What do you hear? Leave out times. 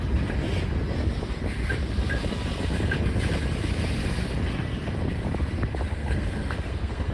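A mixed freight train of tank cars, covered hoppers and boxcars rolling past, its steel wheels clattering steadily over the rail joints.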